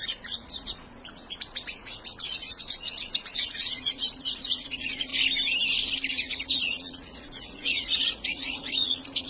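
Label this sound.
goldfinch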